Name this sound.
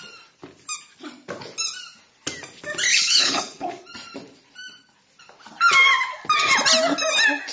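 squeak toy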